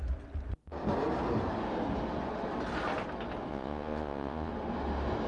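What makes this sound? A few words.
forge fire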